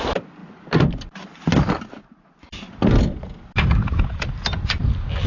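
Clicks and knocks of plastic roof-rack rod-holder clamps as fishing rods are clipped in, a few sharp snaps, then steady wind on the microphone with lighter ticks from about four seconds in.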